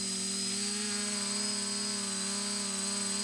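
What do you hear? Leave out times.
Multirotor drone's electric motors and propellers whining steadily, heard from the camera on board, with a thin high whine above.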